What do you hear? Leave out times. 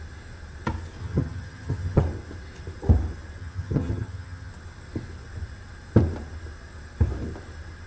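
Wooden spoon stirring a thick sesame and Aleppo pine seed paste in an aluminium pot. It makes irregular scraping strokes and knocks against the pot walls.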